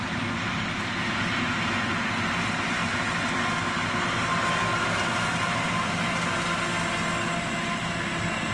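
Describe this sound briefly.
John Deere 9RX four-track tractor pulling a Kinze 1205 grain cart across the field: steady, loud engine running under load.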